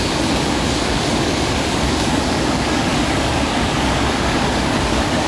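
Fast-flowing mountain creek rushing over rocks: a steady, even rush of water.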